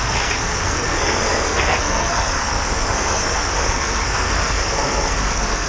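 Airbus A321neo jet engines running as the airliner rolls down the runway on its takeoff run: a steady rushing noise over a deep rumble, heard from the side of the runway.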